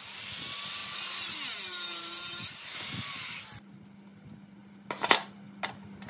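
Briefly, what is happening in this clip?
Handheld angle grinder cutting through the rusted sheet-steel fan cover of an old three-phase electric motor. The pitch wavers as the disc bites into the metal.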